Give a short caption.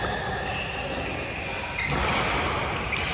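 Badminton play: short high squeaks of court shoes on the floor.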